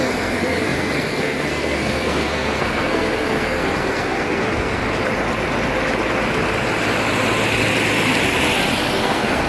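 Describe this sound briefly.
Shallow rocky mountain stream rushing steadily over stones in riffles.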